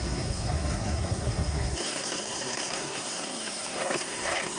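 Small clicks and scrapes of wires and plastic connectors being handled and pushed into a motor controller's terminal block. A low steady rumble underneath stops abruptly about two seconds in.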